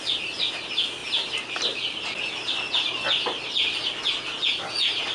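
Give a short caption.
Baby capybara chirping.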